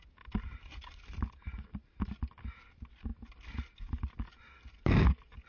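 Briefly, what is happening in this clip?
Irregular knocks and thuds against an ice wall as a climber is lowered down it on the rope with ice axes in hand.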